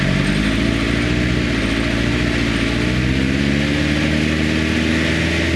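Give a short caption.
Honda X-4's inline-four, breathing through Keihin FCR 41 mm carburettors and an r's gear Wyvern exhaust, idling with several quick throttle blips that rise and fall sharply in pitch.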